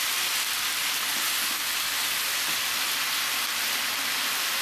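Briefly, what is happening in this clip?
Eggplant chunks frying in a pan with a steady sizzling hiss.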